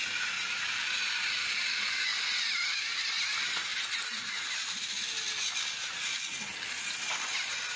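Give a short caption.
Battery-powered toy train running around plastic track: a steady high whirring rattle from its small motor and wheels.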